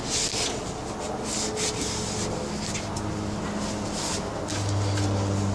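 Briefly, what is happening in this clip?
Hands rubbing and pressing a Resisto self-adhered membrane flashing strip onto the wood sheathing of a window opening: a series of short, irregular scuffing rubs.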